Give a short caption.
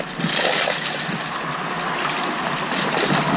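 Hooked peacock bass splashing and swirling at the water's surface as it is reeled in, with a few faint clicks.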